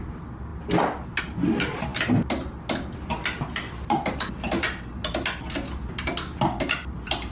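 Clothes hangers clicking and knocking against a metal wardrobe rail as clothes are hung up and pushed along it: many sharp clicks, two or three a second, irregular.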